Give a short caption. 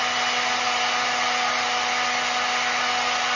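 Handheld hair dryer running steadily on its coolest setting, a constant rush of air over a steady motor hum.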